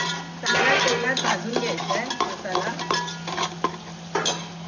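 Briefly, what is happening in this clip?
A metal spatula stirs and scrapes in a steel pot as onion and masala fry in oil, with sizzling and repeated clinks and knocks on the pot.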